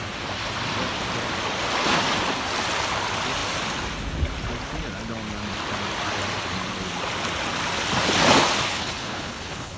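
Small waves lapping and washing up a sand-and-pebble shore, swelling twice, the louder wash about three-quarters of the way through. A brief low thump comes about halfway.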